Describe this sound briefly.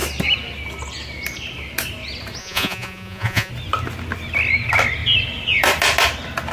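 Plastic light-up dancing toy figure being handled, with repeated clicks and knocks from its hard shell, while short high chirping tones repeat over and over.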